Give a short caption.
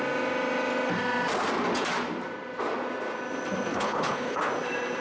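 Metal roof panel roll forming machine running: steady mechanical noise with a whine, broken by irregular metallic knocks and clanks.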